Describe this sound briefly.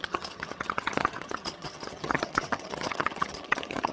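Heavy rain hitting the roof and canvas of a pop-up camper from inside: a dense, irregular ticking of drops that keeps on without a break.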